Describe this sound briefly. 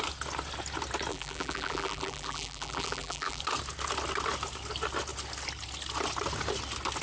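Tap water running and splashing over plastic toy vehicles onto concrete, with frequent short clicks and knocks of the plastic toys being handled and rinsed.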